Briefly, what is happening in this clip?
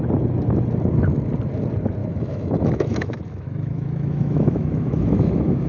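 Motorcycle engine running steadily as the bike rides along a bumpy dirt road.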